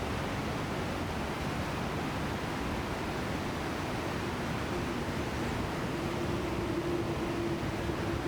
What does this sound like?
Soundscapes > Nature
Mapocho River 8516
Recording of the Mapocho River made in downtown Santiago, Chile, with a Zoom H4n Pro. Water about ten meters away; very fast and noisy current.
Mapocho, River, Santiago, Water